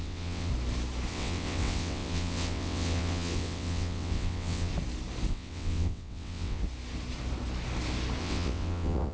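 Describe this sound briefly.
Wind buffeting the microphone over the steady drone of a boat's engine and the rush of water past a moving hull.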